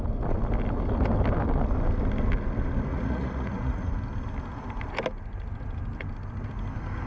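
Wind on the microphone of a bike-mounted camera, with the rumble of a road bicycle rolling on asphalt, fading gradually as the bike slows almost to a stop. A single sharp click about five seconds in.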